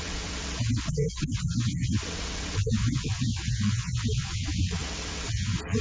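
Steady electrical mains hum in the recording, with faint, muffled speech from a man talking over it.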